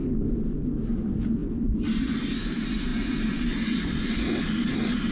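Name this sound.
spray can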